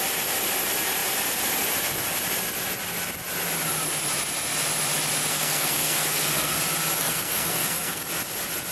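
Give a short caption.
Twin gas-turbine engines of a 50-foot monohull jet boat running at high speed: a steady high jet whine over the rush of water and wind.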